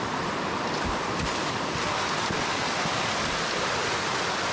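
Fast, shallow river water rushing over a rocky riffle: a steady, even rush. Two soft thumps come through it, about a second and a half and two and a half seconds in.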